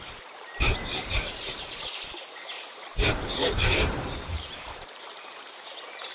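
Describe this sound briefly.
Forceful in-and-out breaths through the nose of bhastrika (bellows breath) pranayama: a handful of sharp, irregularly spaced strokes.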